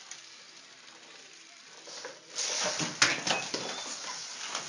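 Rustling clatter of a small toy car and a cat scrabbling on carpet, starting about two and a half seconds in, with a few sharp knocks.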